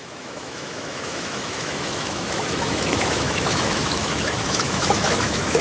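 Rushing water, an even wash that fades in from silence and grows steadily louder.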